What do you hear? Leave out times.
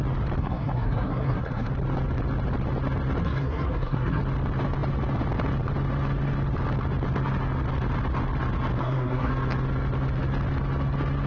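Yamaha R1 (RN19) inline-four, with an Akrapovic silencer and the catalytic converter removed, heard from the rider's seat at steady mid-range revs over a constant rush of wind and road noise.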